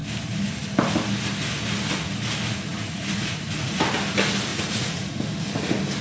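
Crinkly rustling of shopping bags and packaged items being handled, with a few light knocks.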